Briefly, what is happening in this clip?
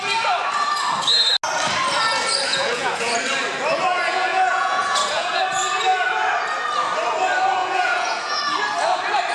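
Sounds of a basketball game echoing in a large gym: a ball dribbling on the hardwood court, shoes on the floor and players' voices calling out.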